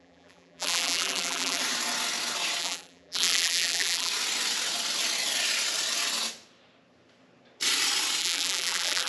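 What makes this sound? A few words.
spray foam gun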